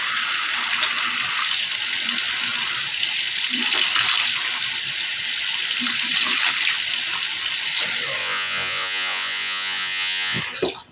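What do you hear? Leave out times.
Bathroom sink tap running steadily.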